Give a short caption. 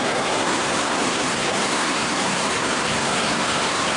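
Mountain stream rushing over rocks and small cascades, a steady even wash of water noise.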